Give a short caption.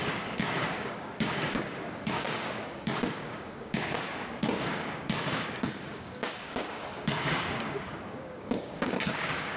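Fireworks display: a rapid, continuous string of sharp bangs and crackles from bursting shells and stars.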